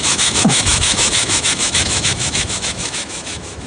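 A climbing brush scrubbed quickly back and forth on the rock holds, about eight strokes a second, fading out near the end: the climber cleaning chalk and grit off the holds.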